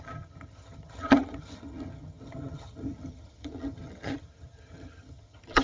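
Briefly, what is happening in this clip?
Hands handling a hollow 3D-printed plastic hull: irregular knocks, taps and rubbing against the plastic shell.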